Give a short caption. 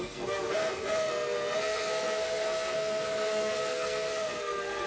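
Steam locomotive chime whistle sounding a chord of several notes, blown almost continuously in long blasts.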